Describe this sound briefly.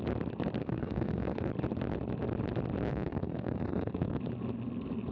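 Wind buffeting the microphone of a bike-mounted action camera while cycling along an asphalt road, a steady rumbling rush with frequent small clicks and rattles from the bike and road.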